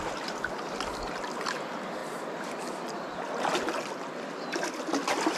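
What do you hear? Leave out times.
Flowing river water, a steady rush.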